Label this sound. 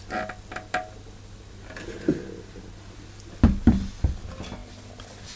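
pouring water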